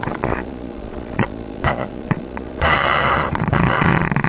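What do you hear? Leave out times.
Handling noise over a steady low hum: scattered clicks and knocks.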